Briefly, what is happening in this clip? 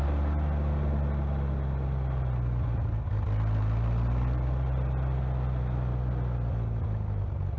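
The 1956 Jeep CJ5's Hurricane four-cylinder engine running under load as the Jeep is driven, its pitch rising and falling with the throttle.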